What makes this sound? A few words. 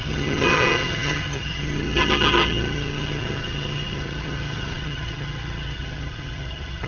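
vehicle horn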